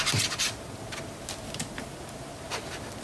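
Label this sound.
paper rubbing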